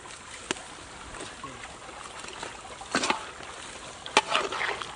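Steady trickling, bubbling water with a few short sharp clicks and taps, about a second in, at three seconds and again near four and a half seconds.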